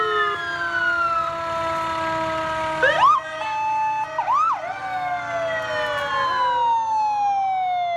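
Several fire-truck sirens sounding at once: long tones winding slowly down in pitch, a few short whooping chirps about two and a half to four and a half seconds in, the loudest part, and a siren winding back up near the end, over the low hum of truck engines.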